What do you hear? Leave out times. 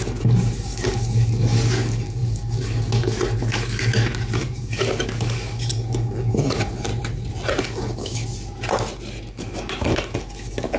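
A cardboard product box being handled and opened: irregular taps, scrapes and rustles of the cardboard, with a few sharper knocks.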